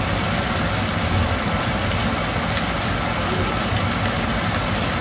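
Cubed red potatoes and bell peppers sizzling steadily in olive oil in a frying pan.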